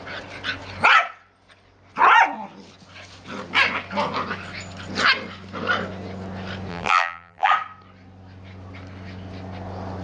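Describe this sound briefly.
Finnish Lapphunds barking in play.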